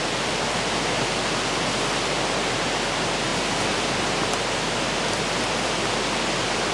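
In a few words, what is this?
river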